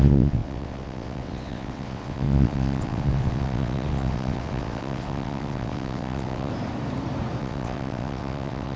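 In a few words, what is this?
ambience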